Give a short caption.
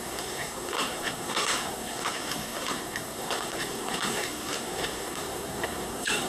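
Mouth sounds of eating: soft chewing of raw yellowtail sashimi in chili sauce, broken by sharp crunches.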